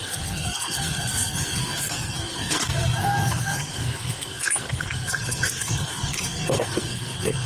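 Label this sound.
walking tractor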